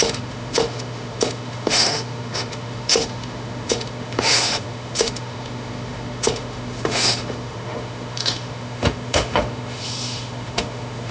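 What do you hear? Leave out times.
Kitchen knife chopping green peppers and red paprika into squares on a cutting board.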